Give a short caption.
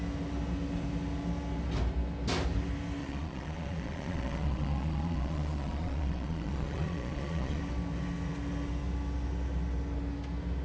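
SANY SY80U mini excavator's diesel engine running steadily while the arm and bucket work.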